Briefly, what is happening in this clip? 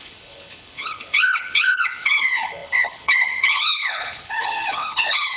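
Young German shepherd puppies whining and yelping.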